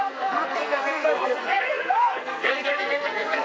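A crowd of voices chattering over one another, many people talking and calling out at once.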